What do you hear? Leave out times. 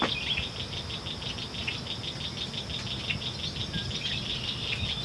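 Insects calling: a steady high drone throughout.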